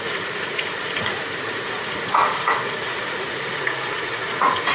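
Sliced onions and green chillies frying in hot oil, a steady sizzle, with a few sharp clinks about two seconds in and again near the end.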